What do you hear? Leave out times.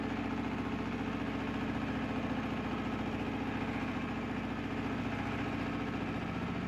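Goldoni Universal compact tractor's engine running steadily as the tractor drives along a dirt forest track, heard close up from the driver's seat.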